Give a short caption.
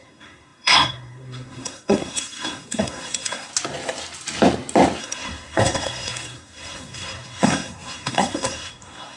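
Steel spoon clinking and scraping against a stainless steel mixing bowl while stirring a thick besan (gram flour) mixture with melon seeds.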